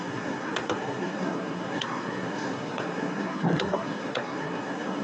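Computer mouse clicking: about six separate short clicks, two close together about half a second in, over faint room hiss.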